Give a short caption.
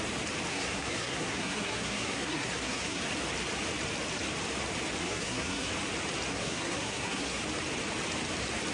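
Steady rush of flowing water from a small waterfall, with a few faint scattered drips.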